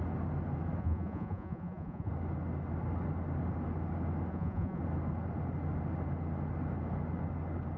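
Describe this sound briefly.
Steady cabin drone of a Boeing 737-900ER in cruise, its CFM56-7B engines and airflow blending into one deep rushing noise.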